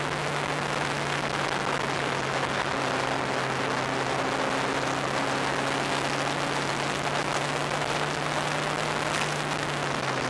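Heavy wind rush over an open-cockpit track car at speed, with the car's engine note holding steady underneath. Near the end the engine pitch dips and then briefly rises.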